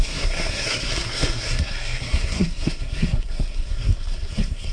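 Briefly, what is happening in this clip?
Small electric motors whining, their pitch rising and falling, over a constant low rumble and rushing noise.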